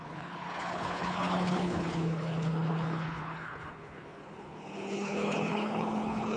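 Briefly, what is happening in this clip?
Audi ur-Quattro rally car's turbocharged five-cylinder engine revving hard and passing by at speed, its pitch climbing under acceleration and dropping at each gear change, again and again across several passes.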